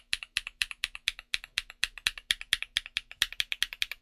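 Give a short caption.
Fast, continuous typing on a stock Portico68 BL mechanical keyboard with MMD Princess linear switches (53 g) and PBT dye-sub keycaps: a dense run of key strikes.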